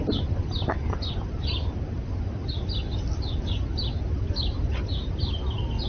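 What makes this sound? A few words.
bird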